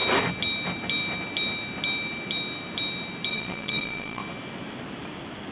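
Girard-Perregaux 1966 minute repeater striking the hours: about nine evenly spaced strikes on one gong, roughly two a second, each ringing on, after a short rustle as the mechanism is set off.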